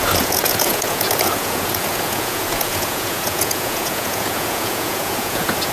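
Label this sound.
clicks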